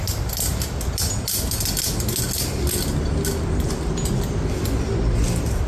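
Metal climbing hardware clinking: a quick run of light metallic clicks and jingles in the first three seconds, then a few scattered ones, as the rope is handled on the gear.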